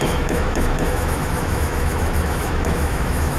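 Writing on a board: irregular light taps and scratches of a pen, over a steady low hum.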